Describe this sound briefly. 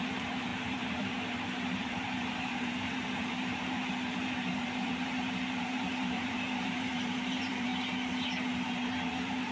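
Dough balls for gulab jamun frying gently in oil in a kadhai on a low gas flame: a steady sizzle with a few faint pops, over a constant low hum.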